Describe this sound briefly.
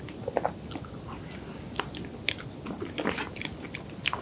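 Close-miked chewing and crunching of chocolate ice cream cake, a string of short, irregular crisp clicks with softer mouth sounds between them.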